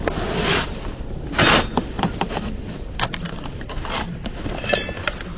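Aluminium-framed tool case being unlatched and opened on gravel: sharp clicks and knocks from the metal catches and case, the loudest a little under one and a half seconds in, then a quick metallic rattle about four and a half seconds in as the lid comes up on the core drill bits.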